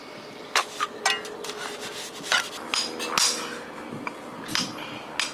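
Hammer striking a steel chisel held on a block of stone, a series of sharp metallic clinks at irregular intervals as the stone is cut.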